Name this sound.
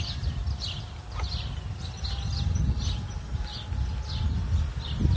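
bird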